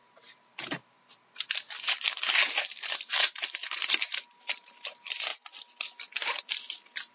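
A trading card pack's wrapper being torn open and crinkled by hand, with cards rustling against each other. It is a rapid, irregular run of crackles that starts about a second in.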